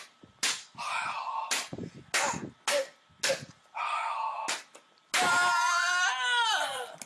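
A quick series of sharp smacks or hits, about two a second, mixed with short grunt-like bursts, then a loud drawn-out cry that falls in pitch near the end, as in a fight's knockout.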